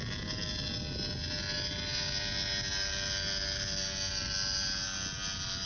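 Radio-controlled model Yak aircraft flying overhead: a steady motor-and-propeller drone with a whining pitch that dips slightly in the first half second, over wind buffeting the microphone. It cuts off abruptly near the end.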